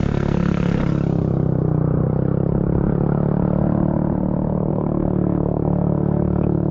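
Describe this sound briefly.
Motorcycle engine running steadily.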